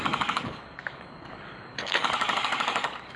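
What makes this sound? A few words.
airsoft gun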